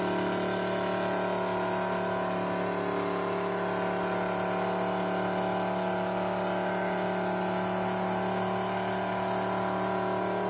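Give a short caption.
Chevrolet C10 pickup's engine held at high revs in a burnout, its rear tyres spinning against the pavement. The engine note stays steady and loud, with small shifts in pitch.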